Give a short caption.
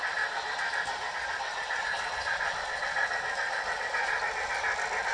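Two sound-equipped model steam locomotives, a Bachmann GS4 and a Bachmann Niagara, running steadily: the steam sound from their DCC sound decoders through small onboard speakers, mixed with the rattle of wheels rolling on the track.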